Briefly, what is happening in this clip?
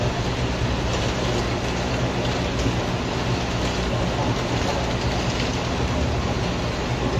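Steady, even hiss of aquarium water and air bubbling from filters and airstones, with a low steady hum underneath.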